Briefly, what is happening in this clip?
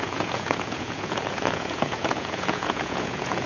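Steady rain falling: an even hiss with a dense patter of individual drops.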